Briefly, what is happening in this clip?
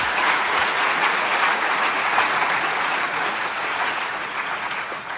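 Audience applauding a prize winner's name.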